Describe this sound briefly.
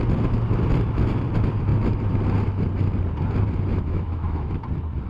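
Yamaha motorcycle at road speed.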